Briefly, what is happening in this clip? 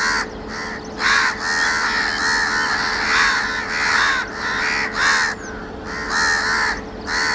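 A train horn sounds briefly over the running noise of passing electric trains. After an abrupt cut, crows caw again and again in short bursts over a steady hum while an express approaches in the distance.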